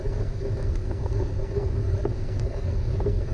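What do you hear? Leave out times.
Mountain bike riding at race pace: heavy wind noise on the camera's microphone over the tyres rolling, with a steady hum.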